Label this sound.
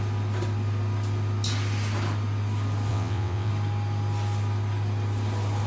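container unloader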